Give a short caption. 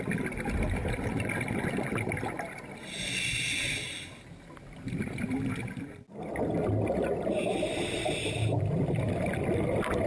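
Scuba regulator breathing heard underwater.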